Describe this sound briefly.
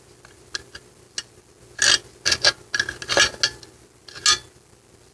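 Handling noise: a few sharp clicks.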